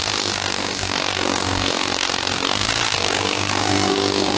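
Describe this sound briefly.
Eicher 557 tractor's three-cylinder diesel engine running hard under heavy load, stuck in soft soil dragging a disc harrow with its front end lifting.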